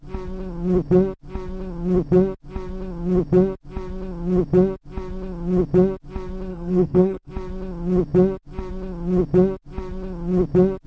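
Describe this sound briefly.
A fly buzzing.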